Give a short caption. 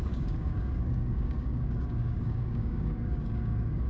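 Cabin noise of an Airbus A220-300 on final approach: a steady roar with the hum of its Pratt & Whitney PW1500G geared turbofans.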